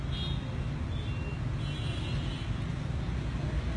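Steady low rumble of street traffic, with two brief faint higher sounds, about half a second and two seconds in.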